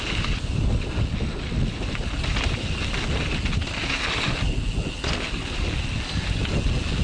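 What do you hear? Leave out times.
Wind rushing over the camera microphone together with the rumble of mountain-bike tyres rolling fast over a dirt trail on a descent.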